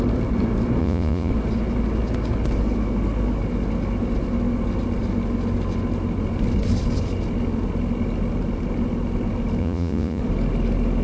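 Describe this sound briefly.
Peugeot 207 1.6 HDi four-cylinder turbodiesel car under way: a steady engine and road rumble with a faint high whine above it, swelling and dipping a little in level. The owner is recording this as a noise that appears on acceleration and deceleration.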